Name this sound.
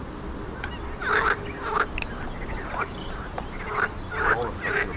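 waterfowl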